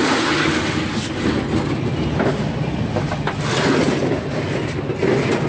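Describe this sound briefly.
Glass bottles knocking in a plastic crate and packs of bottled water being lifted and set down, with several sharp knocks, over a steady low motor hum.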